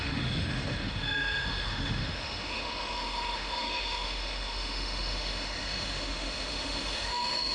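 Norfolk Southern SD40E diesel helper locomotives approaching around a curve: a steady low engine rumble with thin, steady high-pitched squeal from the wheels on the curve.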